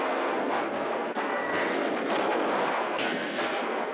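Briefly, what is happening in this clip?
Film gunfight: dense, rapid revolver gunfire with echoing cracks and a few falling ricochet whines.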